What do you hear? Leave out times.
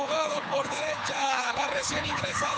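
A Spanish-language TV football commentator's goal call. A falling shout comes first.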